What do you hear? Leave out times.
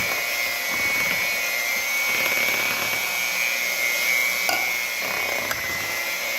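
Electric hand mixer running on low speed, beating banana bread batter with a steady motor whine.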